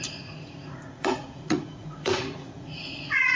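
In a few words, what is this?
cry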